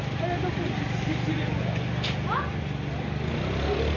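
Street ambience: a vehicle engine running steadily, giving a low even hum, with indistinct voices of passersby over it and a brief rising call a little past two seconds in.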